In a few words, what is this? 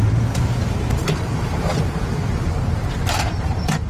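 vacuum cleaner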